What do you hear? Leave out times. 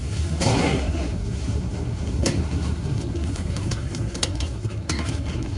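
Handling noises while Thai iced tea is mixed: a spoon and metal cup clinking and scraping, and a plastic bag of ice rustling and crunching, with occasional sharp clinks. A steady low hum runs underneath.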